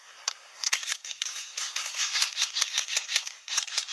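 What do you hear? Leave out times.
Magpul PTS RM4 airsoft rifle firing quick strings of sharp shots, several in a row each time, in a handful of bursts.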